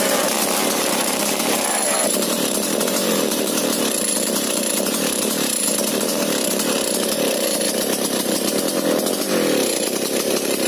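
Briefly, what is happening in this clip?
Two-stroke Stihl chainsaw running hard while it rips lengthwise along a large log, its engine pitch repeatedly sweeping up and down as the chain cuts.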